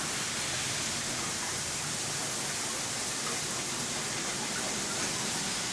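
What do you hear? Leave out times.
Steady hiss of wintry rain falling on wet pavement, slush and parked cars, with a few scattered ticks of drops.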